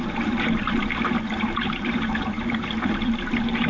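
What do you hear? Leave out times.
Water lapping and splashing against the hull of a Rooster 8.1 sailing dinghy under way, with many small slaps against the bow.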